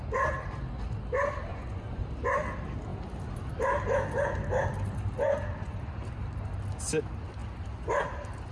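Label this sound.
dog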